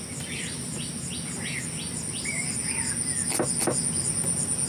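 Steady high-pitched insect drone, like crickets, with a few faint chirps in the background. About three and a half seconds in come two sharp clicks a quarter second apart as the cap of a small glass jar is handled.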